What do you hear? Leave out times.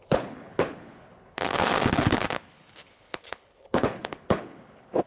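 A 500-gram, 25-shot consumer firework cake ('Fast Food') firing.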